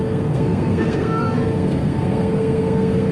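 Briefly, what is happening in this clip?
Cabin noise of an Airbus A319 landing and rolling out.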